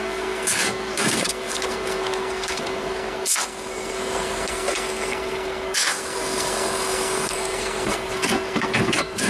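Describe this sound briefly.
TIG welding on a steel frame.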